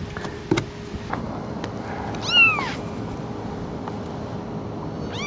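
Ten-day-old kittens mewing: two high, thin mews, one about two seconds in and one near the end, each rising briefly and then falling in pitch.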